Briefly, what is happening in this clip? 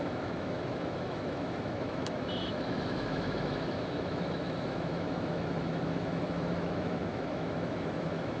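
Slow road traffic close by: the engines of cars, a van and a small truck running at low speed as they pass, a steady noise.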